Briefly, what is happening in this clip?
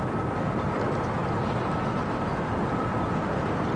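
Steady low rumble of distant dockside machinery and traffic heard across open water, with a faint steady high whine running through it.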